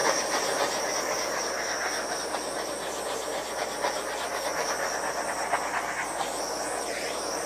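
Small handheld torch hissing faintly and steadily, with a thin high whine, as it is passed over wet acrylic paint to pop surface bubbles.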